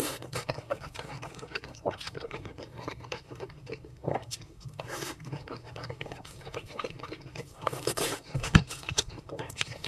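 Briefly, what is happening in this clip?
Close-up eating sounds: chewing mouthfuls of braised pork rice, with chopsticks and a spoon clicking and scraping against the bowls, and a few louder bursts along the way.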